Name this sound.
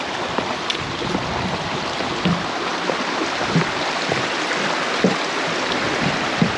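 footsteps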